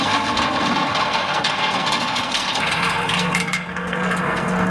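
Electric vibrating garden sieve (Xava Garden-Master) running, with soil and stones clattering on its shaking screen. About three seconds in the clatter thins and a steady motor hum comes to the fore.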